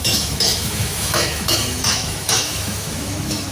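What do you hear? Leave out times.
Metal ladle scraping and clanking against a steel wok as vegetables are stir-fried, in irregular clusters of strikes, over a steady sizzle from the pan.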